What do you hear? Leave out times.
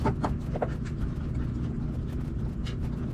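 Scattered light clicks and ticks of a hex driver and metal hardware as a shock absorber is fastened to the lower suspension arm of a 1/8-scale RC buggy, over a steady low hum.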